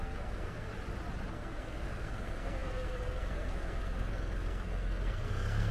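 City street ambience: a steady rumble of road traffic, with a vehicle engine's low hum swelling over the last second or so.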